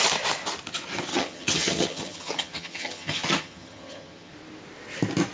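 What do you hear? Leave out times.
Sheets of cardstock being picked up, slid and shuffled on a craft mat: scattered paper rustles and light taps.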